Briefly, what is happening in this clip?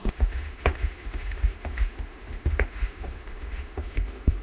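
Gloved hands tossing blanched scallions in a wet red pepper and fish sauce seasoning in a plastic bowl: continuous wet, crackly mixing with the rustle of plastic gloves, scattered clicks and irregular soft bumps.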